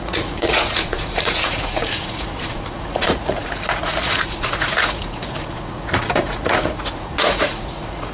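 A cardboard Panini Chronicles football hobby box being opened and its foil-wrapped card packs pulled out: faint crinkling with scattered sharp clicks, a few of them louder in the second half.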